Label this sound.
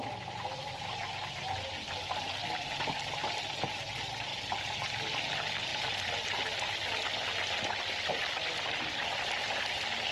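running water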